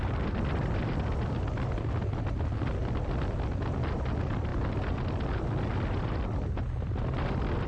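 Triumph 900cc motorcycle running along at road speed, its engine under heavy wind buffeting on the microphone, with a brief dip in the noise about seven seconds in.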